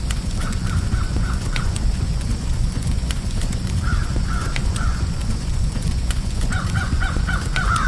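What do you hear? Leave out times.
Crows cawing in several series of short, quickly repeated caws with pauses between them, over a steady low rumble.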